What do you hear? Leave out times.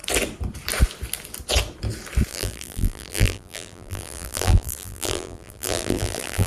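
Hands kneading, squeezing and pulling a large mass of slime mixed with small foam beads and glitter, giving a dense run of irregular squelching pops, crackles and clicks.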